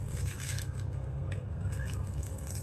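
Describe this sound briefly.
Paper wrapper being unwrapped and torn off a small puer tea ball.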